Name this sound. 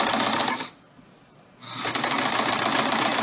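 sewing machine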